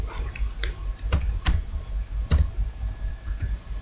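Computer keyboard being typed on: a few sharp, irregularly spaced key clicks as a short word is entered.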